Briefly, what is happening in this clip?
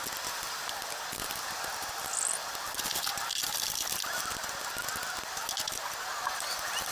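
Scattered small clicks, taps and light rattles of hands working on a small model-aircraft petrol engine on its test stand, handling the carburettor and fuel lines; the engine is not running.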